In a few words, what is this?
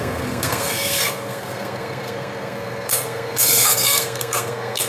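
cooking pots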